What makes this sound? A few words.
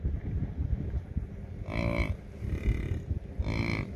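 bison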